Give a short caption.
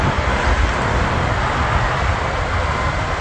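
Steady low rumble of road traffic close by, mixed with distant business-jet engine noise from the airport runway.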